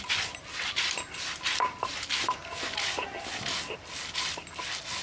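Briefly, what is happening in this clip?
Stone roller of a shil-pata (flat grinding stone) being rolled and pushed back and forth over wet fresh turmeric.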